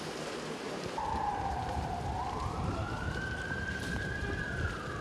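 An emergency vehicle's siren wailing: starting about a second in, its pitch dips, rises slowly, holds high, then falls again near the end. Steady rain and a low traffic rumble run underneath.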